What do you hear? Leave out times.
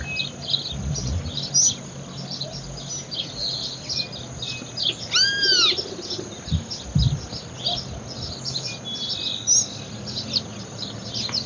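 Birds chirping and calling over a steady high insect drone. Many short, high chirps run throughout.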